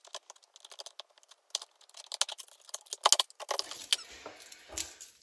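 Steel clutch plates, friction discs and a clutch drum from a Dodge 48RE/47RH automatic transmission clinking and rattling as they are handled on a workbench: a quick run of light metallic clicks that turns softer and lower in the last couple of seconds.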